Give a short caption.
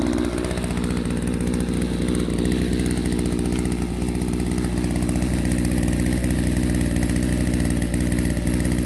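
Partner 351 two-stroke chainsaw idling steadily.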